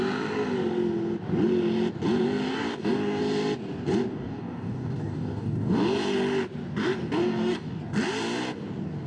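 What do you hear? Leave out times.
Supercharged 540 cubic-inch big-block V8 on alcohol, with a 14-71 blower, revving hard again and again as the mud truck churns through deep mud.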